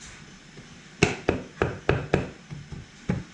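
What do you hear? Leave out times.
Ride plate being set in place on the rear of a jet ski hull.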